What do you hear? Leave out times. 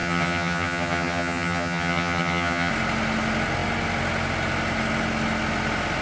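Case 580L backhoe's four-cylinder diesel engine running steadily while the backhoe boom and bucket are worked, with a few brief knocks spread through.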